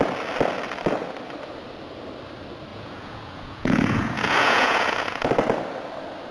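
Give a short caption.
T-Sky Cloud Stormer 25-shot firework cake firing.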